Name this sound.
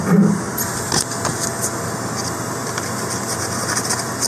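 stepper motor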